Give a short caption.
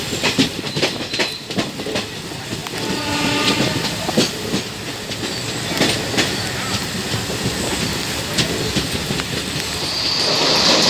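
Passenger express train running along the track heard from an open coach window, wheels clicking and knocking over the rail joints.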